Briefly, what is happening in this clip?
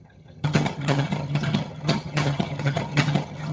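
OXO push-pump salad spinner being worked: a few separate plastic clacks.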